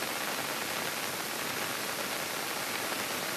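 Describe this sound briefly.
Heavy rain pouring steadily: a dense, even hiss that never lets up.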